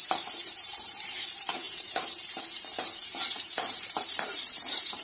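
Shallots, garlic, curry leaves and mustard seeds sizzling in hot oil in a metal kadai. A steel spoon stirs and scrapes against the pan in short strokes. It is the sauté stage of a sambar tempering, with the onions frying until brown.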